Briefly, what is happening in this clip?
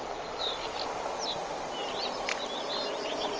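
Small birds chirping and twittering over a steady outdoor background hum.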